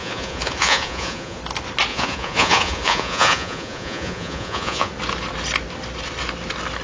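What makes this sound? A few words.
wallet snap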